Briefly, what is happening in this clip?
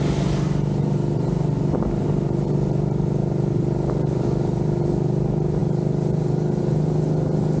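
Cruiser motorcycle engine running steadily while riding at road speed.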